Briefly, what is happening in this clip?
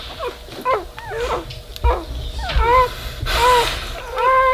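Newborn Weimaraner puppy crying as the mother licks it: a string of short, high squeals, several falling in pitch.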